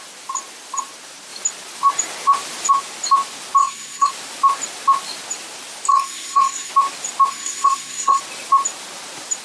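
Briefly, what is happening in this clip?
Yellow-rumped tinkerbird calling.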